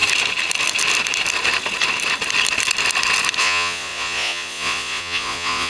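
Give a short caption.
Strong wind buffeting the microphone on the deck of a Class 40 racing yacht beating upwind, mixed with the rush of water and spray along the hull in a rough sea. A loud, continuous hiss with frequent crackling hits, swelling and easing as gusts and waves come through.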